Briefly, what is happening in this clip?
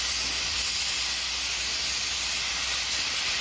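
Steam hissing steadily from LMS Jubilee class 4-6-0 steam locomotive 45596, swelling and easing as the engine stands wreathed in steam.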